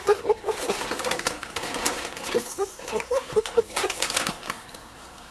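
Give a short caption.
A paper bag crinkling and tearing as two small dogs paw and bite at it, with a person laughing in short runs between the rips.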